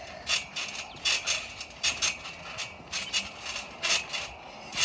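Steel springs of a backyard trampoline squeaking and rattling with each landing as two kids bounce on the mat, in a quick uneven rhythm of two or three hits a second.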